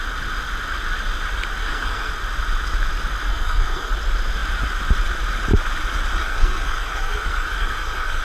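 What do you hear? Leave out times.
Steady rush of flowing water, with an uneven low rumble underneath and a few sharp knocks.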